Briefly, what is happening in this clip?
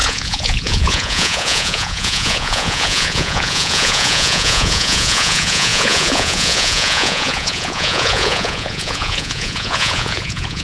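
Shallow muddy paddy water splashing and sloshing, again and again, as a woven bamboo basket is scooped and dragged through it, with water trickling off the basket as it is lifted.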